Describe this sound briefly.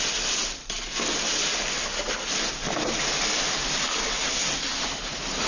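Takeout food packaging being handled: plastic and paper rustling and crinkling almost continuously as the order is unpacked.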